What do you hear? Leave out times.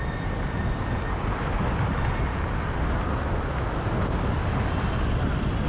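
Steady road and engine noise of a car being driven.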